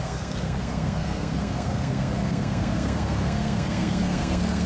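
Low, steady hum of a motor vehicle engine running, slowly growing louder.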